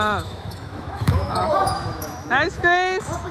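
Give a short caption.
Basketball game in a large gym: a ball bouncing on the hardwood floor and sneakers squeaking, under a steady mix of players' and spectators' voices and calls that echo in the hall.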